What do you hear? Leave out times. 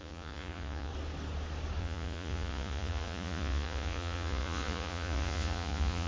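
Street traffic: the steady low rumble of a heavy vehicle's engine running close by, with road noise.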